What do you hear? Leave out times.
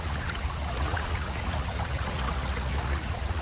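Steady rushing and babbling of running stream water, even throughout with a low rumble underneath.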